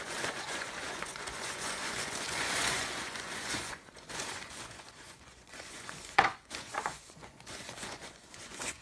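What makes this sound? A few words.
fabric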